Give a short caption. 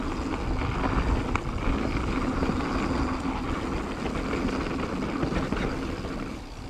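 Mountain bike on Maxxis Minion tyres rolling fast down a dirt forest trail.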